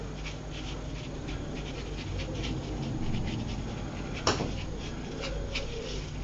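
Paintbrush dabbing and scratching on watercolour paper in quick, faint strokes, with one sharper tap about four and a half seconds in.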